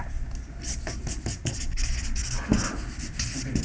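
Felt-tip marker writing on flip-chart paper: a run of short scratchy strokes as the words are written.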